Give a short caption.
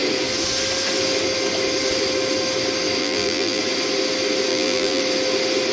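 A couple of knocks.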